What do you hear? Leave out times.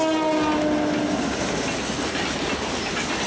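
Diesel locomotive horn sounding at a grade crossing.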